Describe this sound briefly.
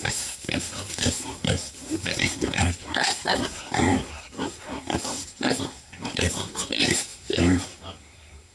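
Pig grunting in a rapid, irregular string of short grunts.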